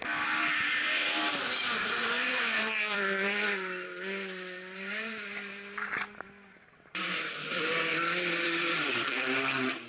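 Rally cars passing at speed on a gravel stage: the engine revs rise and fall sharply through gear changes and lifts, over loud hiss from tyres and flung gravel. The first car fades about six seconds in, and a sudden cut brings a second car passing.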